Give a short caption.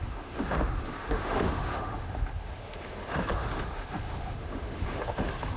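Water splashing and lapping around a small paddled craft on choppy sea, in short irregular splashes, with wind rumbling on the microphone.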